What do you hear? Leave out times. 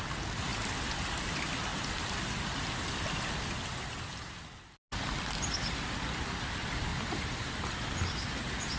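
A woodland stream in flood, its water rushing steadily over and around mossy banks and tree roots.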